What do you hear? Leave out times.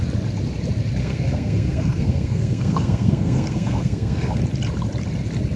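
Steady low wind rumble buffeting the microphone, with faint scattered splashes of river water.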